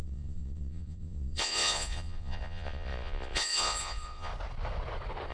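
Two shots from a Taurus 605 polymer-frame revolver, about two seconds apart. Each is followed by the ring of a struck AR-500 steel target plate. Wind rumbles steadily on the microphone.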